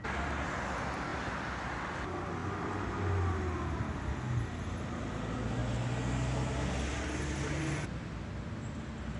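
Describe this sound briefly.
Road traffic noise.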